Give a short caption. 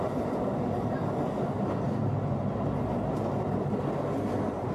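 JR Hokuriku Line Shin-Kaisoku electric train running, heard from inside the carriage: a steady rumble of wheels on rail.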